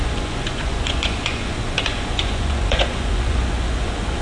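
Computer keyboard being typed on: separate, irregularly spaced keystrokes over a steady low hum.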